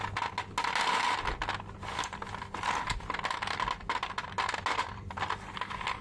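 Sticks of coloured chalk clicking and clattering against one another and the tray as a hand pushes, scoops and drops them, with a denser stretch of clatter about half a second in.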